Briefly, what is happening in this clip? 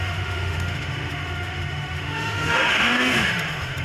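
Snowmobile engine running under way, its pitch rising and falling with the throttle.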